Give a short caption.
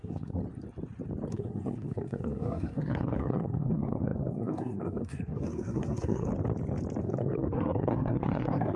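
Sea water sloshing and splashing around a person wading, with wind rumbling on the phone's microphone.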